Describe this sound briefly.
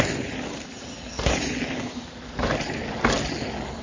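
Wind buffeting an action camera's microphone, mixed with mountain-bike tyres on a dirt trail as the bike is ridden downhill.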